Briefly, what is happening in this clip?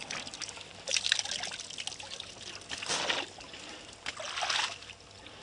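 African elephants drinking at a waterhole.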